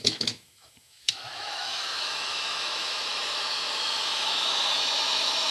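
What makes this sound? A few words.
heat gun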